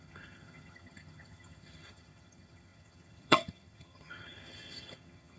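Pond water trickling and pouring in the background, with one sharp knock, the loudest sound, a little past halfway and a short rush of noise just after it.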